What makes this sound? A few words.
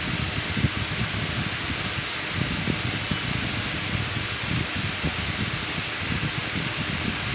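vegetable cutting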